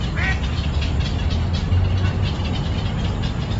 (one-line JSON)
{"title": "大安森林公園, Da'an District, Taiwan - Bird calls", "date": "2015-06-28 19:41:00", "description": "Bird calls, in the Park, Traffic noise\nZoom H2n MS+XY", "latitude": "25.03", "longitude": "121.54", "altitude": "13", "timezone": "Asia/Taipei"}